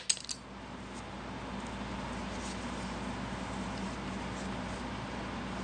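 A few sharp metallic clicks from small scissors trimming the yarn end, all within the first half-second, followed by a steady low background hum.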